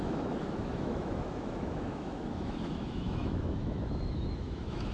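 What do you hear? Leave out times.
Wind buffeting the microphone over breaking ocean surf, a steady rushing noise heaviest in the low end.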